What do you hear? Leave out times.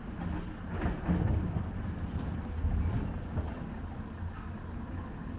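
Heavy diesel machinery running steadily with a low hum, from the excavator working scrap metal out of a dump truck bed.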